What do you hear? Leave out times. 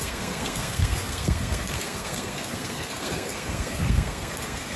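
Steady rain falling.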